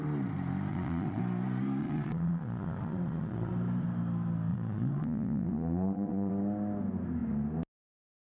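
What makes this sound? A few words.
car engine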